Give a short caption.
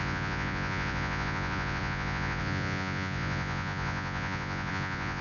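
Motorboat engine running steadily with a fast, even chugging that does not change pace.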